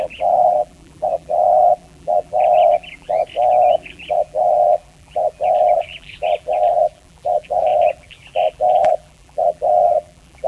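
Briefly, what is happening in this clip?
Spotted doves cooing.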